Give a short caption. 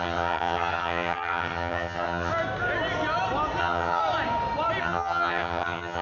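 A crowd of fight spectators and cornermen shouting and yelling over one another, many voices at once with no single voice standing out.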